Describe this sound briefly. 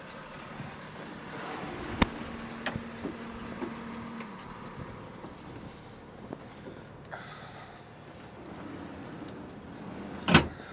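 A person climbing the steps into a parked tool truck over a steady background rumble.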